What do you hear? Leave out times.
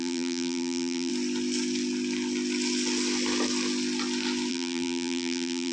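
Okra and chicken pieces sizzling steadily as they fry in a metal pot, over a steady low hum.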